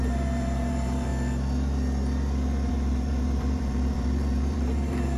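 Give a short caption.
Kubota BX23S tractor-backhoe's three-cylinder diesel engine running steadily and loud while the hydraulic backhoe works a tree stump loose.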